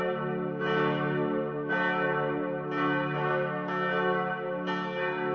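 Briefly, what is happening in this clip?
Church bells pealing, struck over and over so that their long ringing tones overlap into a continuous hum.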